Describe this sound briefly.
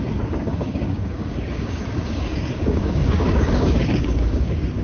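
Double-stack intermodal container train passing close by: the well cars' steel wheels rolling over the rails in a loud, steady noise.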